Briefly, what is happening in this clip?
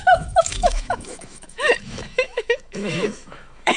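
High-pitched squealing laughter.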